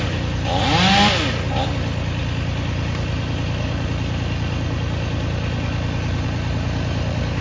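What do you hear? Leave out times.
An engine running steadily at a low, even drone.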